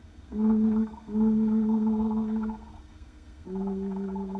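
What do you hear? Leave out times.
Closing buzzy, warbling notes from a VHS tape's soundtrack heard through a TV speaker.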